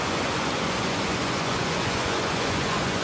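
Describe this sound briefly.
Heavy surf breaking on a sandy shore in a rough sea.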